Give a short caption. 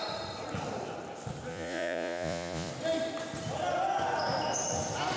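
Basketball bouncing on a hardwood gym floor during a game, with players' shouts echoing in the large hall.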